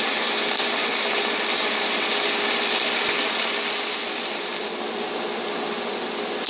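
Ground beef, onions and mushrooms frying in a stainless pot, a steady sizzle that eases a little about three and a half seconds in, with a faint click about half a second in and a sharper one near the end.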